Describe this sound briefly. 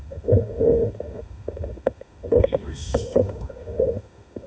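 Indistinct, muffled speech on a handheld microphone, with low rumble and sharp knocks from the microphone being handled.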